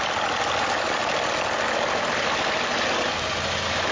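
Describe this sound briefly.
Home-made wood chipper running steadily at working speed, chipping slabs and logs fed in by a crane grapple, over the run of engines.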